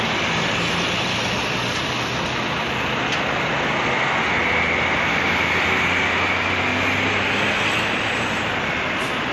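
Heavy diesel truck engine running loudly and steadily, with a faint whine over it.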